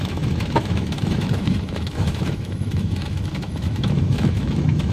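Road noise inside a moving car: a steady low rumble of engine and tyres, with a few light knocks and rattles, one of them about half a second in.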